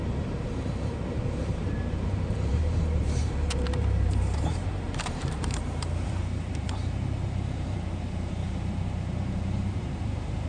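Empty coal hopper cars of a freight train rolling past on the rails, a steady low rumble heard from inside a car, with a cluster of sharp clicks about four to seven seconds in.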